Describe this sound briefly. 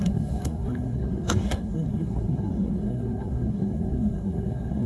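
Steady low background hum, with a few faint light clicks and taps as a small aluminium tattoo power supply is turned over in the hands.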